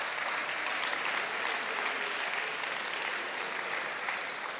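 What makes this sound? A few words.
applause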